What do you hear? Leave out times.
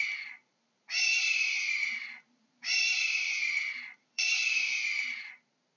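A hawk screaming over and over.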